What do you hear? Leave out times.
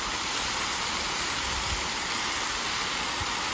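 Marinated kalbi beef short ribs sizzling on a Blackstone flat-top griddle: a steady, even sizzle.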